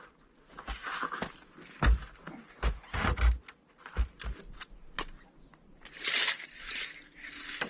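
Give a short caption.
Scattered knocks and thumps of tools and wood on timber roof rafters, with bursts of scraping and rustling in between.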